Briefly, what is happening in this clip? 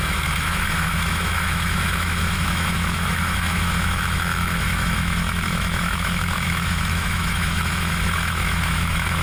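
Cessna 150's Continental O-200 four-cylinder engine and propeller running at low taxi power, heard from outside the cabin close to the propeller.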